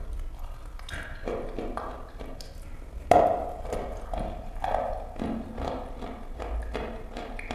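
Dry chalk lump being bitten and chewed close to a lapel microphone: crisp crunching and crackling, with the loudest crack of a bite about three and a half seconds in, then a run of smaller crunches as it is chewed.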